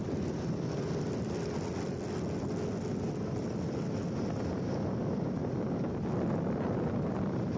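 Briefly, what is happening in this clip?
A two-wheeler pulling away and riding at road speed, with wind rushing over the handlebar-mounted microphone and a steady drone underneath.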